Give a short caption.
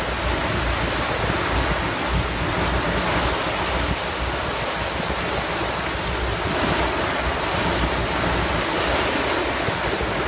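Wind buffeting the microphone over the steady rush of water along a passenger boat's hull as it crosses choppy water.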